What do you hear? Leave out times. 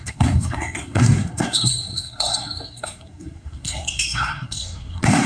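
A basketball bouncing on a court floor during play.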